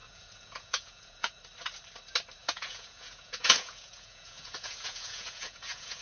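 Clear plastic shrink-wrap being pulled off a boxed disposable grill by hand, crinkling and tearing. A few sharp crackles come first, the loudest about three and a half seconds in, then denser rustling toward the end.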